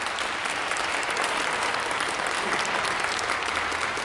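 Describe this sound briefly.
Audience applauding: the clapping breaks out all at once and keeps up steadily.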